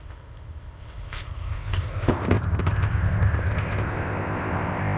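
A vehicle driving past, its engine rumble and tyre noise growing steadily louder. Several sharp clicks and knocks from the phone being handled come in the first half.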